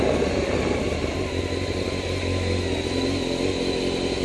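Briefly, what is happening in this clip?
Motorcycle engine running at low speed.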